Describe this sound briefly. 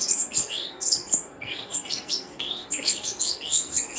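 European goldfinches twittering, a continuous fast run of short high chirps with no real pause.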